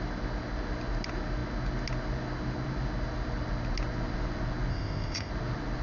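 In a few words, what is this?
computer mouse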